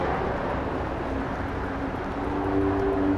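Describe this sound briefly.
Steady rumble of distant vehicles, swelling several times as something passes, with a faint humming tone during the louder swells.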